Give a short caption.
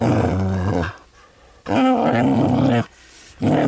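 Dog growling.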